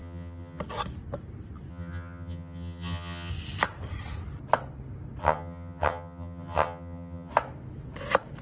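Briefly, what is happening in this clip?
Kitchen knife cutting peeled white onions on a wooden cutting board.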